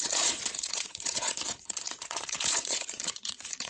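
Shiny foil wrapper of a Panini Prizm basketball cello pack crinkling and tearing as it is pulled open by hand, in a run of irregular crackles.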